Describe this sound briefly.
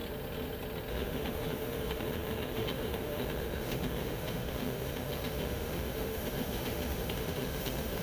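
Metal lathe running steadily while a boring bar cuts the bolt-nose recess into the breech end of a threaded Remington 700 barrel tenon.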